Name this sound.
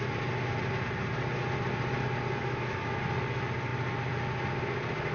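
freight train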